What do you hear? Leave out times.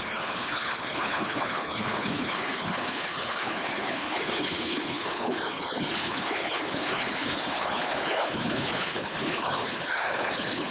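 High-pressure washer lance spraying a steady jet of water onto a car's wheel and lower body panels, rinsing off wash foam: a continuous hiss of spray hitting metal and wet pavement.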